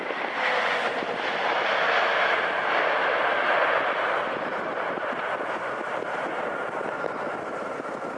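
Jet engine roar of an ANA Boeing 787's Rolls-Royce Trent 1000 turbofans just after touchdown. The roar swells for a few seconds, then slowly eases as the airliner rolls away down the runway, with a high whine that falls steadily in pitch.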